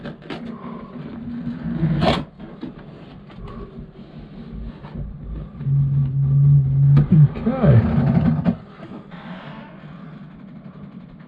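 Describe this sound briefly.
Peel ply being pried up and torn off a freshly cured epoxy repair on a fibreglass hull: irregular scraping and tearing noises with sharp snaps.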